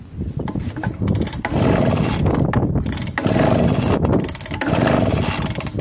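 Suffolk Punch mower's small petrol engine being pulled over on its starter cord three times, about a second per pull, turning over without firing: the engine won't start despite a good spark.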